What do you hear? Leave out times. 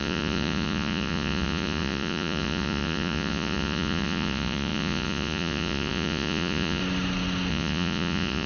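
Flex-wing microlight trike's engine and propeller running steadily in level cruise: a constant, unchanging drone, with wind noise rushing over the microphone.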